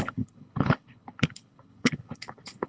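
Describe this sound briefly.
A run of irregular sharp clicks and knocks as kittens knock about a clear plastic bowl and a box toy.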